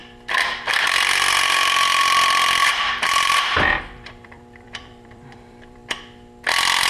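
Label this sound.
cordless drill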